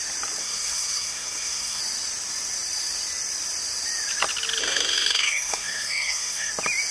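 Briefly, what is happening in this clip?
Outdoor rural ambience: insects buzzing steadily at a high pitch.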